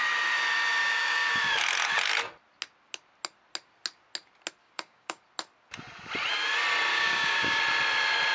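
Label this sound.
hammer and impact driver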